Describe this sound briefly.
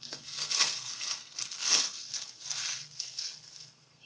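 Plastic wrapping crinkling and cardboard rustling as hard plastic popcorn-maker parts are unpacked and handled. Irregular clicks and clacks come from the plastic pieces knocking together.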